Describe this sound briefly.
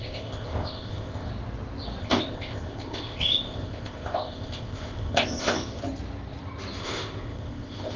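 Canaries and finches bathing in a plastic door-hung cage bath: short bursts of splashing water and fluttering wings, several times.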